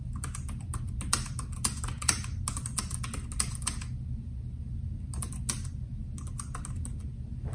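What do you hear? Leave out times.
Typing on a Bluetooth keyboard.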